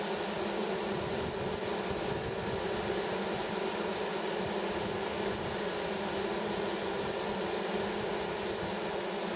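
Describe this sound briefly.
Many honeybees fanning their wings together, a steady buzzing hum. The fanning signals that the queen has entered the hive.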